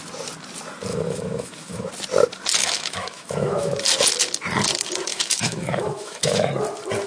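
Doberman sniffing and nosing at a hedgehog rolled into a ball, in irregular short bursts of breath, with scattered clicks and scrapes of paws and spines on gravel.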